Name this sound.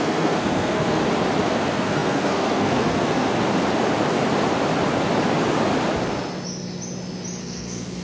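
river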